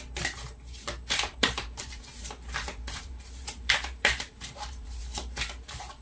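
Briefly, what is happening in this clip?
A deck of tarot cards being shuffled by hand: a continuous run of irregular soft flicks and snaps, over a faint steady low hum.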